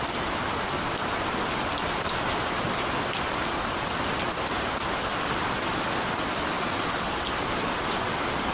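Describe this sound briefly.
Steady rain falling: an even hiss with many scattered sharp ticks of single drops.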